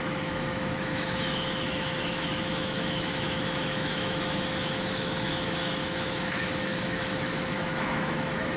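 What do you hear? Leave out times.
Vertical baler's hydraulic power unit running with a steady hum and a constant whine, with a few sharp clicks and knocks from hands working at the compressed bale.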